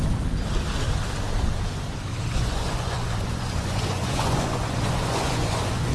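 Choppy water washing and splashing against granite jetty boulders, with wind buffeting the microphone and a steady low hum underneath. The splashing is livelier about four and a half seconds in.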